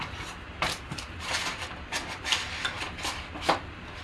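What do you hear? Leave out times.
Cardboard trading-card box being opened and handled: faint, scattered rubs, scrapes and taps.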